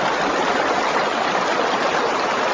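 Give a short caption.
Stream rushing over rocks: a steady, even hiss of flowing water that cuts in suddenly from silence and holds without change.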